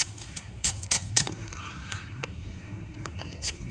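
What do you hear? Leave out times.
Dry, papery garlic skins crackling as cloves are peeled by hand, in irregular runs of small sharp clicks.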